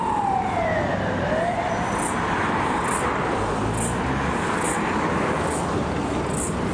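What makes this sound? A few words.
siren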